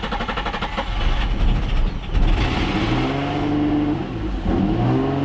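Infiniti G35's VQ35DE V6 cranking on the starter, catching about two seconds in, then revving up and down with a rising and falling pitch: the first start after a fuel pump replacement. The owner cannot explain the revving.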